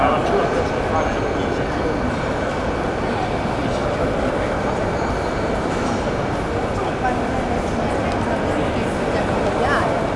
catania airport - gate, checkin
catania airport, gates, ambiance